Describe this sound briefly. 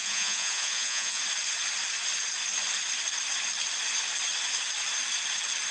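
Heavy rain mixed with hail pouring down: a loud, steady hiss with no separate impacts standing out.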